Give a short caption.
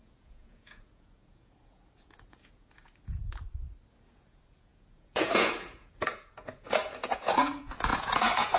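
Hands squishing and poking glossy and foam slime in a glass tray.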